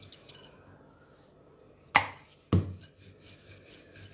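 Wooden rolling pin rolling out roti dough, giving quick repeated clicks and knocks as it goes back and forth. The rolling pauses about a second in, two louder knocks come a little past two seconds in, and the rolling clicks resume.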